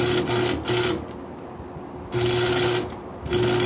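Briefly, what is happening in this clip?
Electric arc welder crackling and buzzing in four short runs, the first broken by brief stops. It is welding a nut onto the sheared head of a Torx main bearing cap bolt in a seized Nissan V6 engine block.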